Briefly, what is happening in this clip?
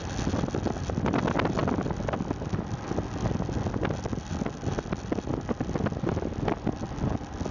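Aprilia Pegaso 650 Strada's single-cylinder engine running steadily while riding, mixed with wind rush over the microphone.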